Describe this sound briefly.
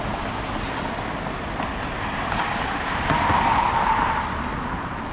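Street ambience of road traffic going by alongside, a steady rumble of cars.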